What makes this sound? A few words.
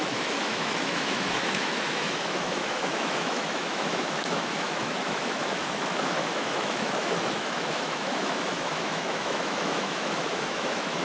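stream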